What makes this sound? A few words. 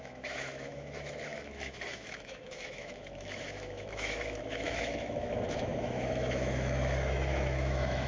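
footsteps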